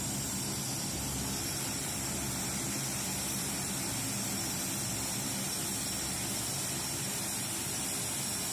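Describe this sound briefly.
BAE Hawk jet's Rolls-Royce Turbomeca Adour turbofan running steadily: a constant loud rush with a high whine held on top.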